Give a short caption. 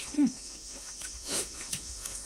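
Close-up eating sounds of people chewing and smacking their lips while eating rice and curry by hand.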